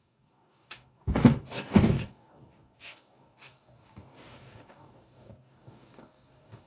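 Hands and tools working at a car door panel: two heavy, dull knocks about one and a half seconds in, then scattered light clicks and rattles.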